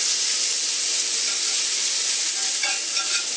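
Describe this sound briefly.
Sliced mushrooms and garlic sizzling in butter in a small cast iron skillet, stirred with a spoon.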